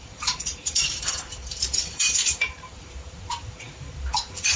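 A metal tablespoon clinking against a glass jar as water is spooned out, in several short, sharp clinks with gaps between them; the loudest comes a little after two seconds in.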